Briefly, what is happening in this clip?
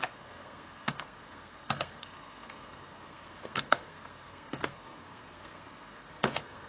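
Single keys pressed one at a time on a ThinkPad laptop keyboard, each a sharp click.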